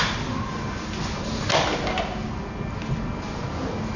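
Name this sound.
plastic trim clips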